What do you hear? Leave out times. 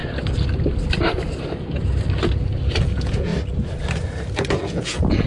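Steady low rumble on a small fishing boat, with scattered sharp knocks and clicks as a fish is handled and unhooked on deck.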